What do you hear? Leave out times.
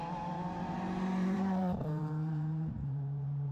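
Rally car engine accelerating hard.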